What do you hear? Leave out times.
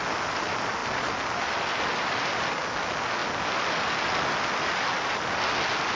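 Steady loud rushing of airflow and propeller noise, heard through the onboard action camera's microphone on a model aircraft in flight.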